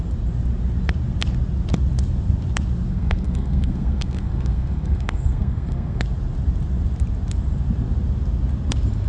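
Wood fire in a fire pit crackling, giving irregular sharp pops, about one or two a second, over a steady low rumble.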